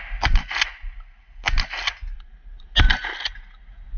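Three shotgun shots about a second and a quarter apart, fired on the move during a timed stage. The third shot is the loudest.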